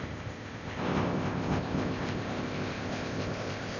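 Freight train of enclosed autorack cars rolling past: the steady noise of steel wheels on the rails, louder from about a second in, with faint repeated clicks.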